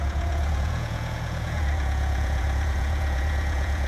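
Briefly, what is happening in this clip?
Balkancar 3.5-tonne diesel forklift engine running steadily, its note changing pitch a few times as the truck is driven and its forks are lifted.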